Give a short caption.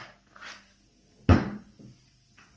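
Sparkling water glugging from a plastic bottle as it is poured into a steel pot of cold soup.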